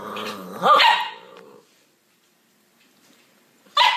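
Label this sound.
dog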